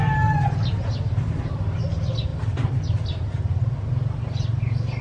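A steady low hum, like a running engine, with short high chirps scattered over it from a baby sparrow being fed.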